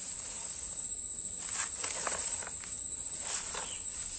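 Dry fallen sugarcane leaves rustling and crunching a few scattered times as a small child steps and drags a toy truck over them, over a steady high-pitched insect drone.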